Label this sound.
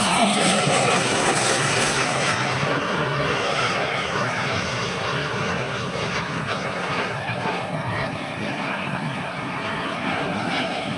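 electric ducted fan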